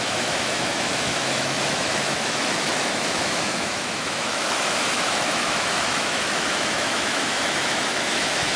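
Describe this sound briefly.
Ocean surf.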